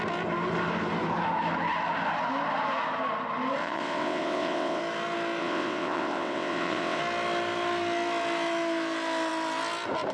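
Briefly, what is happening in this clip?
Nissan 350Z drift car's engine held high in the revs while its rear tyres squeal through a smoky slide, the engine pitch rising and falling with the throttle.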